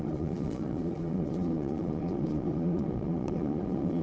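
Airbus A320's jet engines at taxi idle: a steady low hum with two held tones.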